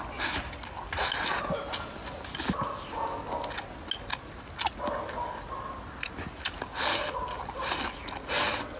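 Close-up eating sounds of someone shovelling rice and stir-fry from a bowl with chopsticks: irregular slurping, smacking and chewing, with a few sharp clicks, the loudest about one and three and a half seconds in.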